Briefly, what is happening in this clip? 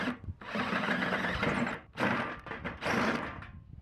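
DeWalt cordless drill running a titanium-coated HSS step drill bit through thin sheet metal, in about five runs with short pauses on the trigger.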